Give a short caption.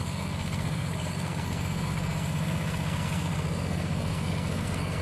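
Single-cylinder Changchai diesel engine of a tracked mini dumper running steadily as the machine drives across rough grass.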